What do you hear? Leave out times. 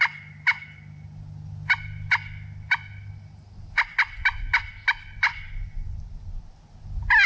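Hen turkey yelps worked on a pot-style friction call with a wooden striker: four runs of short, sharp yelps.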